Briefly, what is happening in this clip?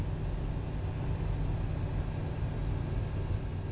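Single-engine light aircraft's piston engine and propeller running steadily in flight, heard from inside the cockpit as an even, low drone.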